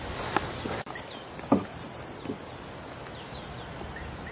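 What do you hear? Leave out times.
Outdoor ambience: a steady high-pitched insect trill that stops and starts a couple of times, with a few faint short chirps.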